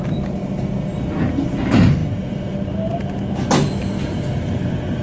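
Electric train running, heard from inside the driver's cab: a steady low hum, with two sharp clunks about two seconds in and near four seconds in, the first the louder.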